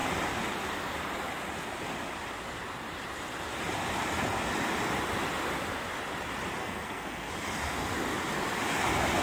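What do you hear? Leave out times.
Small waves breaking at the shoreline and washing up the sand.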